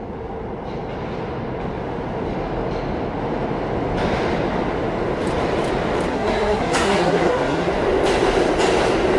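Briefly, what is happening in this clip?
New York City subway train pulling into an underground station.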